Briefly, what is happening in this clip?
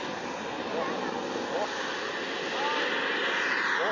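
Radio-controlled model airplane flying a fast low pass.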